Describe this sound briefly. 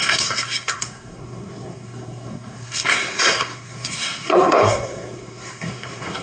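Hand ratchet with socket extension clicking as a new spark plug is run back into the cylinder head, with small metal tool clinks and a few louder clanks.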